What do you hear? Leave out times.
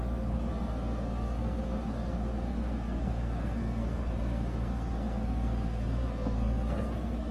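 DISD SD300N wheel loader's diesel engine idling steadily, with a few short sharp clicks.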